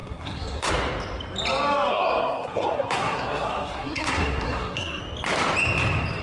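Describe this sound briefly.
Badminton doubles rallies in a large hall.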